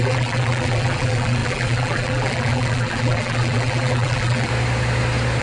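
Steady low hum with an even hiss and a faint constant tone above it: background noise of the room or equipment.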